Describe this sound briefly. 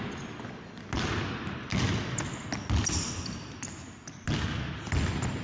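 A basketball being dribbled and bounced on a wooden court floor: a string of sharp bounces at an uneven pace, each echoing in a large sports hall.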